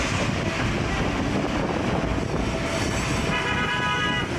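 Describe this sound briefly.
Street traffic passing.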